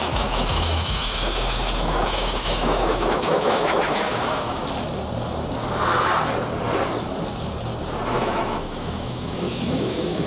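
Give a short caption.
Garden hose spray nozzle spraying water onto a truck's metal hood: a steady hiss of spray with water spattering on the paint.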